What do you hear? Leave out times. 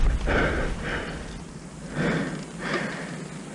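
A person breathing hard close to the microphone.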